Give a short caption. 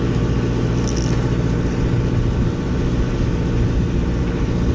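Fishing boat's engine running steadily with a low drone. A few brief scrapes and clicks of fishing tackle being handled sound over it.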